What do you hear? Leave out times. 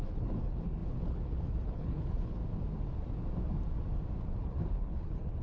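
Steady, deep roar inside the cabin of a Bentley Continental GT Speed at very high speed, wind and road noise over the W12 engine, as the car slows from about 320 km/h to about 200 km/h.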